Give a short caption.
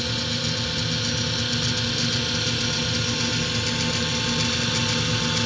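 Electric gear-drive clamp-mount drum mixer agitator running at a steady speed. Its motor and gearbox give a constant whirring hum with no change in pitch.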